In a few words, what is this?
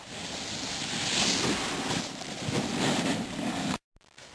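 wind noise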